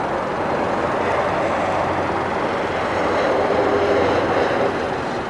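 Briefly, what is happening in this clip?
Diesel-electric locomotives of an approaching freight train heard from a distance: a steady low engine hum over a broad outdoor rumble.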